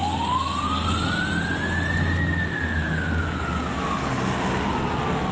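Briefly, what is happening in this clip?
Fire engine siren on a slow wail.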